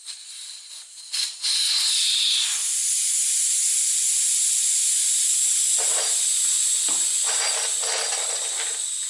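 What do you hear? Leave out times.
Air hissing out of a Craftsman tractor tire through its valve stem with the valve core removed.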